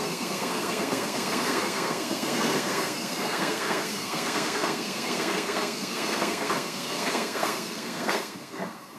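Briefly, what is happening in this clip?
EF81 electric locomotive hauling a container freight train through at speed.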